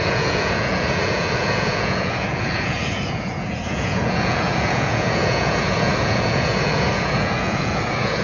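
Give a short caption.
Propane weed-burner torch running at full flame, a loud steady rushing roar, as it singes the fur off an opossum carcass.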